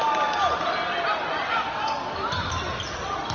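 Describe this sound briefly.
Basketball being dribbled on a hardwood court, with short shoe squeaks, under a steady murmur of crowd chatter echoing in a large arena.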